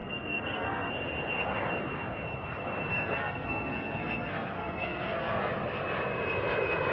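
Jet airliner engines running: a steady roar with a high, sustained whine that sinks slightly in pitch.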